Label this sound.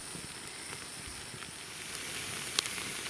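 aluminium foil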